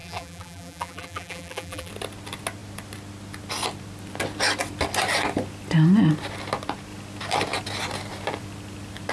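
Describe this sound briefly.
Small paper snips cutting cardstock: a string of short, sharp snips at uneven intervals, with the card rustling as it is handled.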